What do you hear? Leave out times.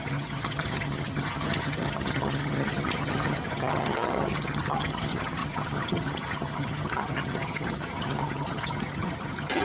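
A pot of hot liquid on the stove bubbling steadily.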